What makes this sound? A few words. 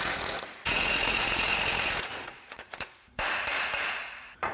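hammer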